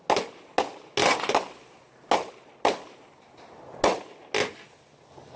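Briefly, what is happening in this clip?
Two 200-gram 16-shot consumer firework cakes firing together.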